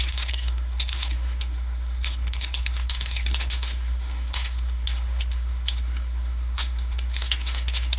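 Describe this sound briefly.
Typing on a computer keyboard.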